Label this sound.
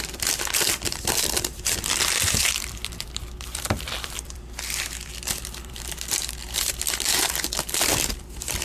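foil wrapper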